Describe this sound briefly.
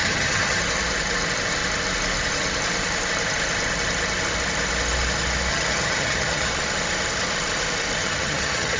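Mazda 3 engine idling, run so the freshly added automatic transmission fluid circulates.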